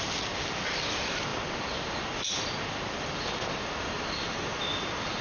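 Palette knife working acrylic paint on canvas: faint scraping strokes and small clicks, with one sharp click about two seconds in, over a steady hiss.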